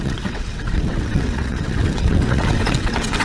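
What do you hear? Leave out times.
Scott Genius full-suspension mountain bike riding over rocky dirt singletrack: tyre and trail noise with frequent sharp clicks and knocks of the bike rattling over rocks.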